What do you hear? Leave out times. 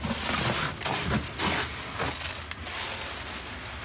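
Gorgon fruit (foxnut) seeds sliding off a plastic tray into a plastic crate.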